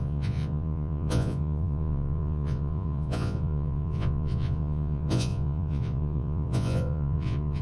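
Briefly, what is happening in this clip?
Roasted chestnuts being picked off a metal baking tray and dropped into a glass bowl: about ten sharp clicks and knocks spread unevenly, over a steady low hum.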